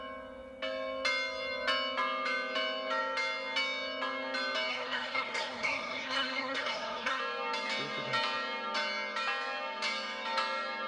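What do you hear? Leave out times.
Church bells swinging in a semi-plenum peal.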